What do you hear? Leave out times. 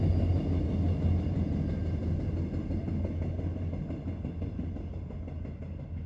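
Passenger train passing.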